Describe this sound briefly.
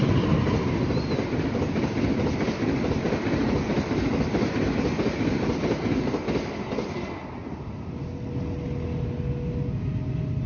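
Argo Muria passenger train sounding its horn.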